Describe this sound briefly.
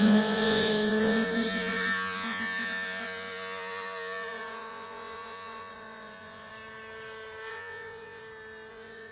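Fun Fly radio-controlled model airplane's engine run up to full throttle for takeoff.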